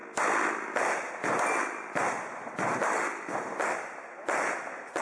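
Handgun fired in quick succession at steel targets: about eight sharp shots, spaced half a second to a second apart, each trailing off in a long echo.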